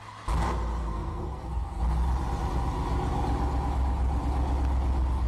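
2014 Chevrolet Silverado's 5.3-litre V8, with a Brian Tooley stage 1 cam, long-tube headers and a catless Y-pipe, cranks and fires up a little under half a second in. It then idles loudly with an uneven, pulsing exhaust note that grows slightly louder about one and a half seconds in.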